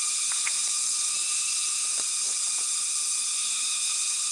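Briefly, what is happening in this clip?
A loud, steady chorus of insects.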